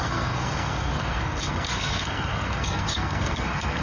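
A scatter of short, sharp clicks and rustles, as of items being handled, over a steady background hiss; the clicks come in the second half, the loudest about two and three seconds in.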